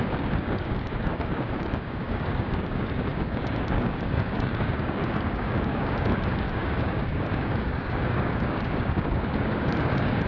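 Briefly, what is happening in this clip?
Steady wind rush over the microphone of a Suzuki SV650 motorcycle riding at road speed, with its V-twin engine running underneath.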